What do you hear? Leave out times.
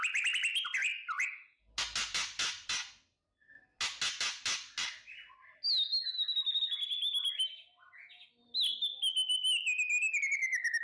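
White-rumped shama (murai batu) singing: short bursts of harsh, rapid rattling notes alternate with long, fast warbling and trilled phrases. It ends on a long trill that slides steadily down in pitch.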